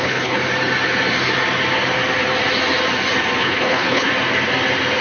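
Steady engine drone, such as that of the pump feeding the hose, under the hiss of a pressure hose jetting water onto the pavement.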